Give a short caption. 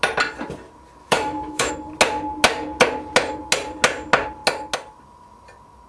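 Blacksmith's hand hammer striking red-hot iron on the anvil, forging a 90-degree bend at the offset of a bolt-tong blank: a few spaced blows, a short pause.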